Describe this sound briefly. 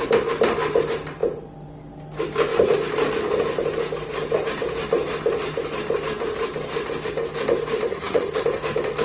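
Pumpkin being grated by hand on a Jamaican grater into a pot: fast, steady rasping strokes, broken by three short pauses.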